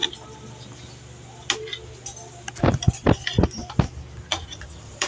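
Spoon and fork clicking against a plate while eating. A quick run of louder knocks comes about three seconds in.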